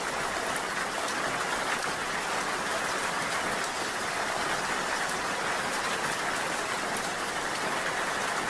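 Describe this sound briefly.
Steady rain falling: an even hiss with a fine patter of drops.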